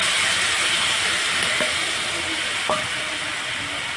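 Soaked jaggery water sizzling as it is strained into a hot, empty wok, the hiss slowly fading, with a few light clicks from the metal strainer and spoon.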